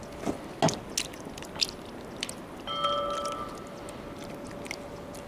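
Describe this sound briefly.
Sparse light clicks and knocks from handling cookware and ingredients.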